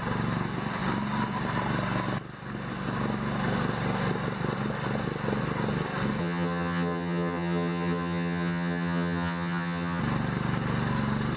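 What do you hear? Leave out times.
ATV engine running steadily as the quad drives through deep mud.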